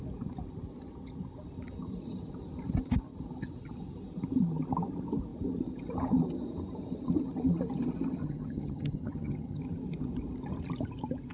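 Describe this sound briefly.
Muffled underwater ambience picked up by a camera below the surface.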